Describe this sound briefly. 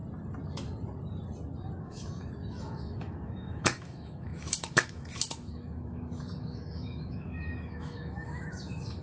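Spring-loaded desoldering pump firing with sharp snaps while a bulged electrolytic capacitor is desoldered from a monitor's power-supply board.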